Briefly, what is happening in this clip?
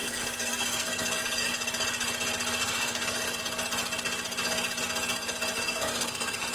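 Scroll saw running and its blade cutting steadily through a stack of taped wood layers, a loud even saw noise over a steady motor hum.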